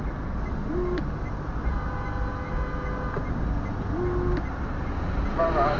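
Steady low rumble of a car idling at a standstill, heard from inside the cabin, with three short low hooting tones over it: one at the start, one about half a second in and one about four seconds in.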